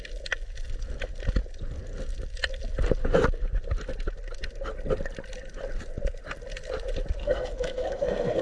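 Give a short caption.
Muffled underwater sound from a submerged camera.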